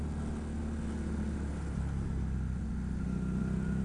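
Fekon Victorino 250i's air-cooled V-twin engine running steadily under the rider at a constant pitch while cruising.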